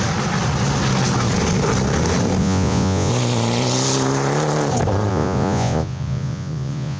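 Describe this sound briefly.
Rally cars, including Mitsubishi Lancer Evolutions with turbocharged four-cylinder engines, passing one after another through a gravel corner at speed. The engines rev up and fall back repeatedly through the gear changes, over the hiss of gravel thrown by the tyres. The sound jumps abruptly a few times as one car gives way to the next.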